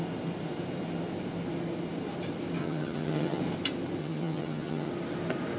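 Steady low machine hum with a faint even drone. A couple of short, light clicks, about four and five and a half seconds in, come from the hand cutting tool and its cable being handled.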